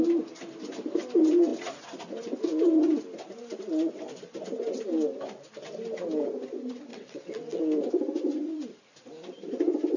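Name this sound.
pigeon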